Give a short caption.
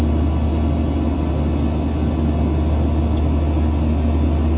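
Steady cabin drone of a Boeing 737 airliner in flight: turbofan engine and airflow noise heard inside the cabin, a loud deep hum with a few steady tones above it.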